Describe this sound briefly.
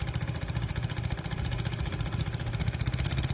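Small vintage tractor's engine running steadily while pulling a two-furrow plough, growing gradually louder as it comes closer.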